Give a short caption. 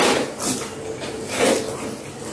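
Petai (stink bean) pods being split open by hand and the beans chewed: irregular crisp snaps and crackles of the pod mixed with wet mouth clicks.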